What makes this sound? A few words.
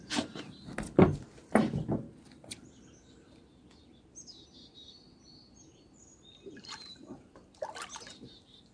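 bird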